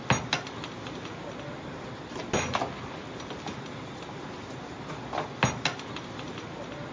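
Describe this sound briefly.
Metal ladle knocking and scraping against a large aluminium pot of cooked rice as it is stirred.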